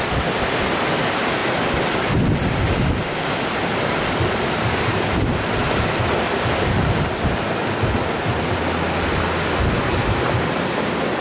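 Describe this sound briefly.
Heavy rain pouring steadily in strong wind, with occasional low gusts buffeting the microphone.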